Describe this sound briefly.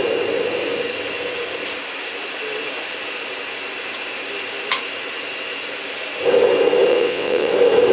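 Vacuum cleaner used as the air blower of a homemade gas forge, running steadily with a high whine over the rush of the gas burner.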